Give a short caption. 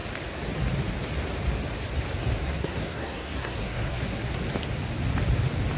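Heavy rain falling, with large drops ticking here and there over an even hiss and a low rumble underneath.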